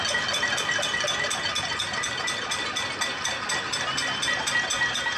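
Pots, pans and basins being banged by many people across surrounding apartment blocks: a steady metallic clatter of several strikes a second. It is a nightly pot-banging noise protest.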